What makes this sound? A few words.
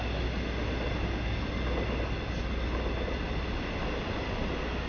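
freight train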